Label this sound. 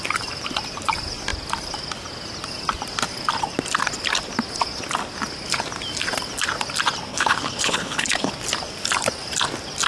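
warthog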